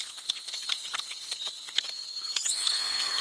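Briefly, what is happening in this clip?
Jackson Flex Drive E electric kayak drive running at top speed: a steady high-pitched whine over a gusty rushing noise.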